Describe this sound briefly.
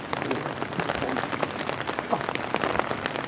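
Dense crackling patter of many small ticks, like drops striking a surface.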